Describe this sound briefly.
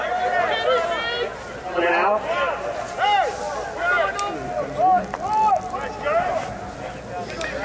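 Many voices shouting short calls across a lacrosse field, overlapping yells from players and spectators coming one after another with no clear words.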